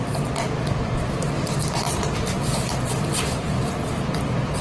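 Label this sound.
cat toy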